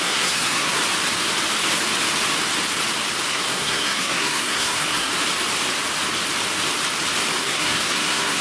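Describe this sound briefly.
Steady rain from a summer storm: an even, unbroken hiss of falling rain that stays at the same strength throughout.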